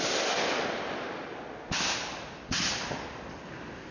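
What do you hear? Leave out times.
Aerial fireworks bursting overhead one after another, each a sharp bang that trails off.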